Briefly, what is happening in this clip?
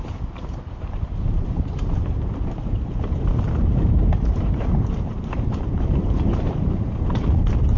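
Wind buffeting a helmet-mounted camera's microphone and tyres rumbling over a dirt trail as a mountain bike descends at speed.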